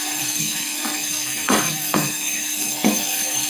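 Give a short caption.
Spatula knocking and scraping against a wok-style pan while stirring a bubbling curry, with scattered sharp clanks.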